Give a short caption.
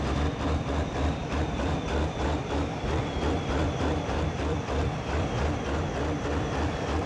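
Diesel engines of farm pulling tractors running loud.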